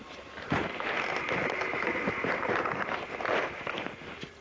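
Rustling and clicking handling noise on a camcorder microphone. A sharp knock comes under a second in, followed by about three seconds of crackling and scraping that dies away near the end.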